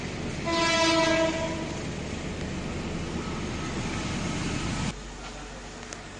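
A train horn sounds once, a single steady note lasting a little over a second, over a steady low rumble of railway noise. About five seconds in, the rumble gives way abruptly to a quieter steady hum.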